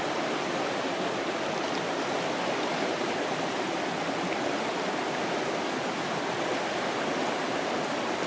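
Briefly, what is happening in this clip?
Shallow, boulder-strewn mountain river rushing steadily over and between rocks.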